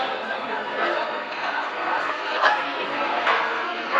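Indistinct background chatter of many diners talking at once in a restaurant dining room, steady throughout, with no single voice standing out.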